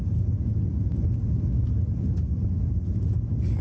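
Steady cabin noise inside a Boeing 737-800 on low approach: an even, deep rumble of engines and rushing air that holds level, with a few faint ticks.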